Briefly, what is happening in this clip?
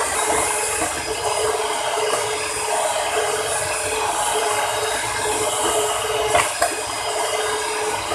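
Electric hand mixer running steadily, its beaters whipping eggs, sugar and cake emulsifier in a plastic bowl until the batter is pale and fluffy. A steady motor whine carries on throughout, with a few sharp clicks.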